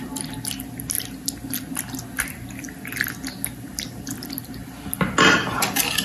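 A utensil poking and pressing into béchamel-covered penne in a glass baking dish: soft wet squishing with small scattered clicks against the dish, over a low steady hum. About five seconds in there is one louder, short knock.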